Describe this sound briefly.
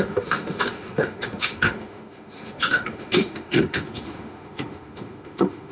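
Screwdriver clicking and tapping on the small Phillips screws and metal retaining ring of a motorcycle headlight as the screws are tightened down: a string of irregular sharp clicks and light taps with short pauses.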